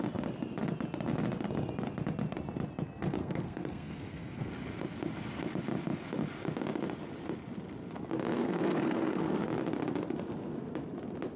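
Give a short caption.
Wide starmine fireworks barrage.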